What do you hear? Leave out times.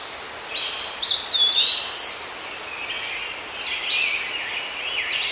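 Birdsong: several birds chirping and whistling in jumbled phrases that come and go, some notes sliding up and down, over a faint steady hiss.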